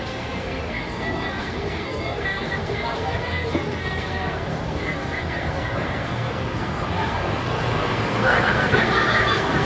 碧潭食堂, Xindian Dist., New Taipei City - In front of the restaurant
In front of the restaurant, Traffic Sound
Zoom H2n MS+ XY